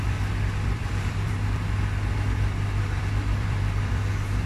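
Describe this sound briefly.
A steady low hum that holds at one pitch throughout, over a faint even hiss.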